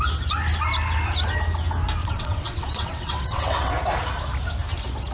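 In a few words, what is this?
duckling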